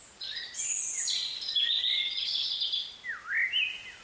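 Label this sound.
bird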